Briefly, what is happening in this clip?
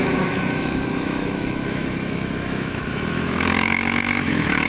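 Sport motorcycle engines running at road speed with wind rush.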